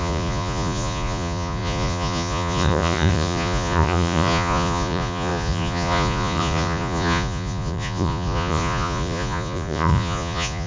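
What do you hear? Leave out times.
A wooden spoon mixes boiled chana dal into cooked pumpkin in a stainless steel pot. There is faint, steady wet stirring, with a few scattered knocks of the spoon against the pot.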